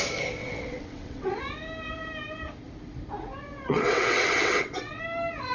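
A household pet calling: three drawn-out whining calls that rise and then fall in pitch, the middle one short, with a brief rush of noise between the second and third.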